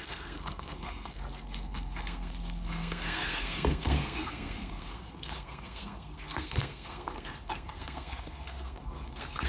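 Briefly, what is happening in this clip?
Rustling, scraping and light tearing as a partly glued cover is prised away from a car armrest by hand, with a few short knocks of the armrest moving.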